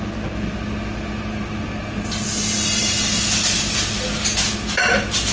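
Red wine poured into a hot skillet, hissing and sizzling from about two seconds in. A sharp knock comes about four and a half seconds in.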